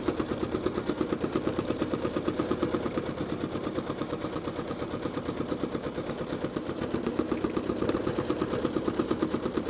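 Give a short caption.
Janome Skyline S9 sewing machine running steadily at speed, its needle stitching in a rapid, even clatter while free-motion thread painting a quilt.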